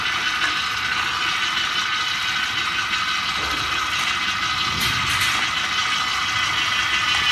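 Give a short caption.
Vertical slow (masticating) juicer running steadily as its auger crushes carrots, celery and apple: a constant motor whine made of several high tones, with a few sharp clicks.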